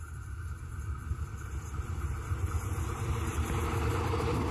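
Diesel multiple-unit passenger train approaching along the track, its engine and running gear rumbling and growing steadily louder as it draws near.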